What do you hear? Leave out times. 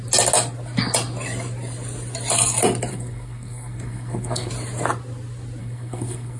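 Light, irregular clicks and taps of a metal weaving hook sliding through cotton loops and knocking against the pegs of a potholder loom, over a faint steady low hum.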